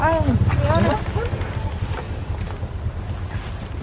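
Macaque giving two short, arching whimpering calls in the first second, each rising and falling in pitch, over a steady low background hum.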